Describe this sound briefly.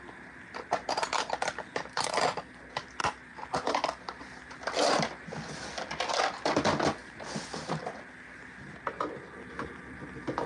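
Nail supplies being handled on a desk: irregular clicks, taps and clatters of small hard objects set down and picked up, with some rustling.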